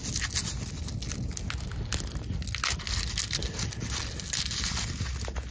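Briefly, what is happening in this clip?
Dry papery skin being peeled and torn off a head of garlic by hand: a run of crinkling crackles with a few sharper snaps.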